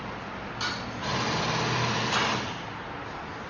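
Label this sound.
compressed air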